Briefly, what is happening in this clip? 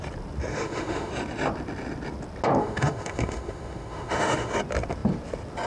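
A folding utility knife cutting and scraping through the cardboard wall of a Pringles can, with the can rubbed and shifted on a canvas pad. There are scattered sharp clicks and knocks throughout.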